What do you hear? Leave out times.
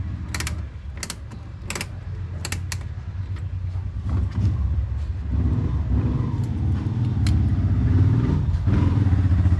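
Scattered sharp clicks and clatter of a plastic mud guard and its fasteners handled at a car's wheel arch.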